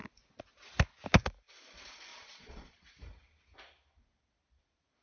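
Handling noise of a phone being moved and covered or set down: two sharp knocks about a second in, the second the louder, then about a second of rustling and a few softer bumps.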